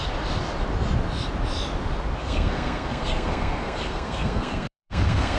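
Wind buffeting the microphone with a steady low rumble, over which a bird gives short, high calls that slide downward, repeated several times, denser at first and sparser later. The sound drops out for a moment near the end, then the wind rumble returns.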